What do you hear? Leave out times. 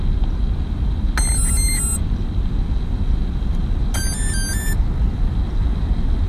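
A 120 A brushless ESC's start-up tones on an electric RC truggy.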